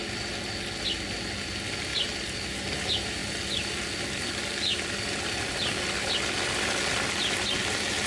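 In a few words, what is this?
sprinkler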